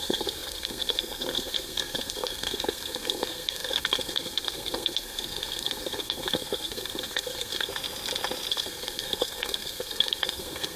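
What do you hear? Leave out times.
Underwater crackling on a rocky reef: a continuous scatter of irregular sharp clicks, a few louder than the rest, over a steady high tone.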